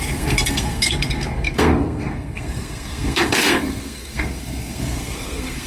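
Metal parts and tools being handled on an excavator's steel body panel: a few light clinks, a sharp knock about two seconds in, then two louder metallic clanks close together a little past halfway.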